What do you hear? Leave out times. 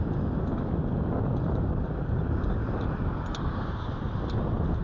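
Steady, loud wind buffeting on the microphone, mixed with street traffic noise from passing and idling cars, while the camera keeps moving along the sidewalk.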